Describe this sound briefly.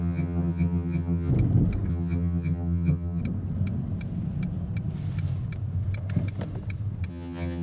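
Steady road noise of a car heard from inside the cabin while driving: a low, even rumble of engine and tyres.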